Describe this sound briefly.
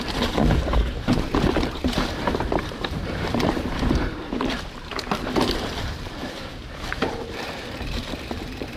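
Giant Trance 29 full-suspension mountain bike ridden over rocky, leaf-covered singletrack: tyres rolling through dry leaves with frequent knocks and rattles from the bike hitting rocks and roots.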